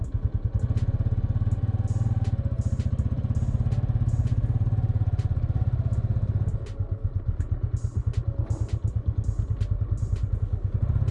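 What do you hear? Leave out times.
Ssenda motorcycle engine running while riding.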